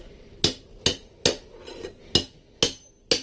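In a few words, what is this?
hammer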